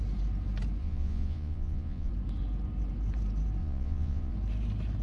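Steady low rumble of engine and tyre noise from a car driving along a mountain road, heard from inside the moving car.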